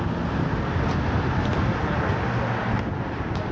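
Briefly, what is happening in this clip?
Steady road traffic noise with a vehicle engine passing.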